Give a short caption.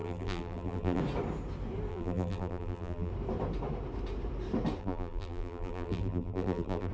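Diesel railcar running along the track, heard from inside the car: a steady engine drone under rumbling wheels, with wheels clacking over rail joints.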